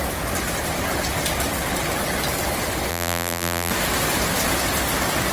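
Heavy rain falling steadily on the driveway and the parked cars.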